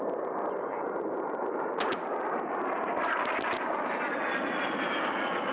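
A-10 jet aircraft roaring, with a high whine that falls slowly in pitch over the last two seconds. Sharp cracks come twice about two seconds in and four times in quick succession about a second later.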